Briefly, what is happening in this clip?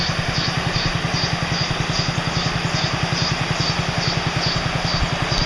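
River water rushing steadily over a shallow weir and rocks, under a steady low throb with a quick, even pulse.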